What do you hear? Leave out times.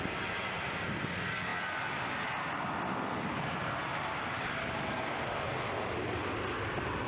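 Airbus A320-233's IAE V2500 turbofan engines at takeoff thrust as the jet accelerates past on its takeoff run and lifts off.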